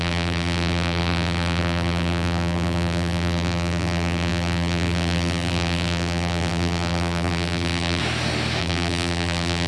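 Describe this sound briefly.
Fairchild Metroliner's twin turboprop engines running at taxi power: a steady low propeller hum with a hiss of turbine noise above it.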